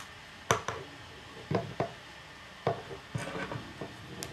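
Plastic K'nex rods and connectors clicking as they are snapped together and handled: a series of sharp, irregular clicks, with a short patch of light plastic rattling near the end.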